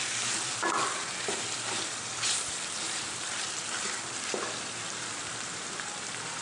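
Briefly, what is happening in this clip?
Chicken pieces sizzling in oil with onions in a metal pot, being fried until their colour changes.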